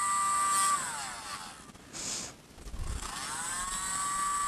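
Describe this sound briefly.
Tiny handheld electric mini leaf blower running with a steady high motor whine as it blows wet acrylic paint across a canvas.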